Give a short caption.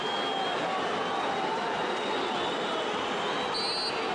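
Stadium football crowd noise, a steady mass of voices with scattered whistles, while a penalty is about to be taken.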